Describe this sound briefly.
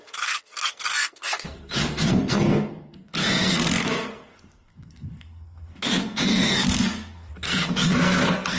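A cordless drill driving screws into wooden boards.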